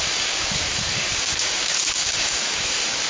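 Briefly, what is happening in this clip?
Leaves and branches rustling as a person climbs and shifts about in a tree.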